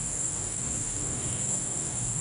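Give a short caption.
Steady high-pitched insect chorus, a continuous even drone that never lets up.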